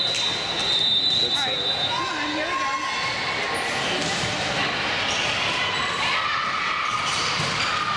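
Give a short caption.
Indoor volleyball rally in a large gym: the ball struck again and again, sneakers squeaking on the court floor, and players and spectators calling out.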